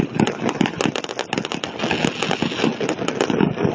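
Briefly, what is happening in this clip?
Fireworks going off.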